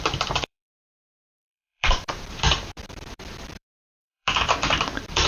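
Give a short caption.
Typing on a computer keyboard: irregular runs of key clicks in short bursts, with pauses that drop to dead silence.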